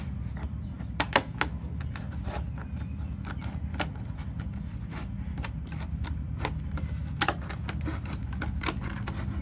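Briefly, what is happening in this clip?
Scissors cutting a thin plastic water bottle: sharp, irregular snips and crackles of the plastic.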